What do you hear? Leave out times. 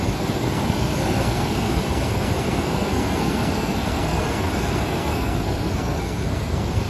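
Rough sea surf.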